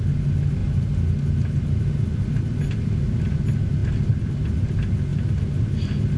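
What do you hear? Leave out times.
Boeing 737 taxiing at low thrust, heard inside the passenger cabin: a steady low jet-engine drone with a constant hum and no change in power.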